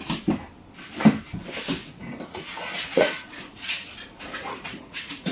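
A metal dog bowl clanking and scraping on the floor as a Labrador noses and mouths at it, trying to pick it up. There are a handful of separate clanks, the loudest about a second in.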